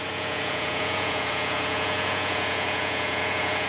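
2008 BMW E92 M3's 4.0-litre V8 idling steadily with a light tick, just started after sitting for about three years.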